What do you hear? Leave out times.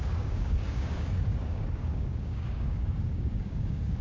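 Sea waves breaking and washing against a rocky cliff base.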